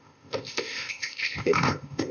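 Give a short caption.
Plastic shrink wrap crinkling and crackling in irregular bursts as it is peeled off a sealed trading-card box.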